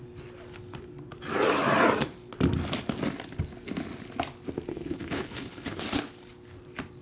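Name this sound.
shrink wrap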